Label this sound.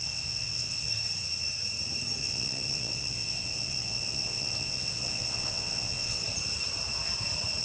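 insects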